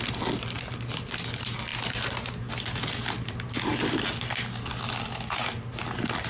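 Brown kraft-paper wrapping crinkling and rustling as it is unfolded by hand, in a string of irregular crackles.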